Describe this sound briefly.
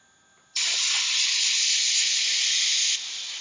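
Airbrush blowing a steady hiss of compressed air.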